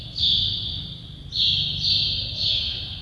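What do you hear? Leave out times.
A bird chirping over and over in quick runs of two to four short high notes, with barely a break.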